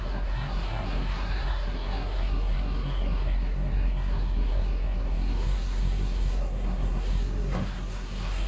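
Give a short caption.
Cat 313FL excavator's diesel engine running steadily under hydraulic load, heard from the cab. A few short scrapes and knocks come through as the grading bucket works the gravel.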